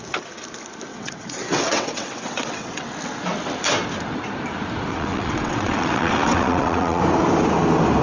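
A few light clicks and knocks from handling an open car door, the sharpest about four seconds in. Then the noise of passing traffic swells over the last few seconds.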